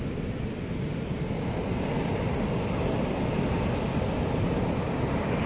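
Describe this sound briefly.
Atlantic Ocean surf breaking and washing up a sandy beach as a steady rush of water.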